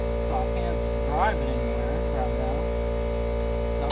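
Steady hum of a McGraw 8-gallon oil-free air compressor running while a tire is filled through an air chuck on the valve stem, with one sharp click near the end.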